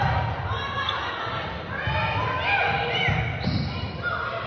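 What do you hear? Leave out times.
Volleyball rally on a hardwood gym court: repeated thuds from the ball and players' feet, short squeaks, and players' voices calling out, all echoing in a large hall.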